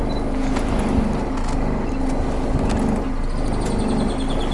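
Boat motor idling with a steady low hum. About three and a half seconds in, a bird's rapid ticking trill of about eight high ticks a second joins it.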